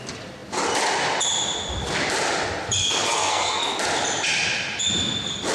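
Squash rally: the ball striking rackets and the walls with sharp thuds, and players' shoes squeaking on the wooden court floor in several short, high chirps through the rally.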